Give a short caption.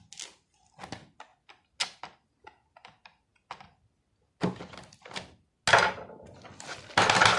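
A Mora knife cutting the cellophane shrink-wrap on a cassette box set: scattered clicks and taps of the blade and fingers on the plastic cases.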